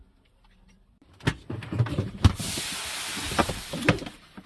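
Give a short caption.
Small clicks and knocks of parts being handled during a fitting job.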